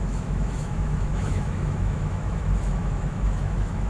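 Steady low rumble of a Fast Cat RoRo ferry under way, its engines and rushing water mixed with wind on the open deck.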